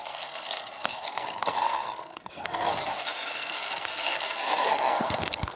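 Loud rubbing and scraping handling noise as a plastic toy bus is moved about over carpet by hand, swelling and easing in waves, with a few sharp clicks.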